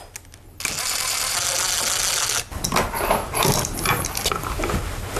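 Brushless cordless drill-driver running steadily for about two seconds as it backs out the receptacle's mounting screws. Scattered light clicks and knocks follow as the receptacle and its wires are pulled from the plastic electrical box.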